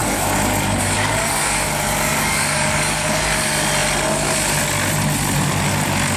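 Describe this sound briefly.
Excavator-mounted ballast tamping heads running, their tines vibrating in the track ballast, over the steady run of the excavator's engine. The low engine hum swells and eases a few times.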